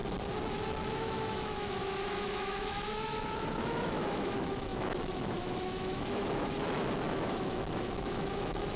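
FPV racing quadcopter's SunnySky 2204 2300kv brushless motors spinning 5-inch bullnose props in flight, a steady buzzing whine whose pitch wavers a little with throttle, over wind rush, as picked up by the onboard action camera.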